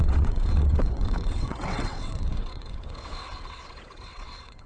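Strong wind gusting across the microphone, a deep rumble that is loudest at first and dies away over about three seconds as the gust eases.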